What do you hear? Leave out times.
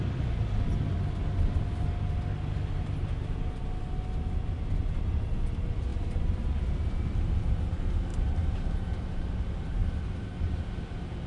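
Volvo 8900LE city bus under way, heard from inside the passenger cabin.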